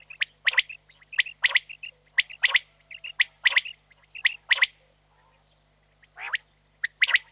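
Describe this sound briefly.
Common quail calling.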